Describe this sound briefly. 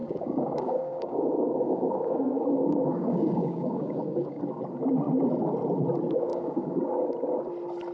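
Muffled underwater soundscape: low gurgling and bubbling with drawn-out moaning tones and a few faint clicks.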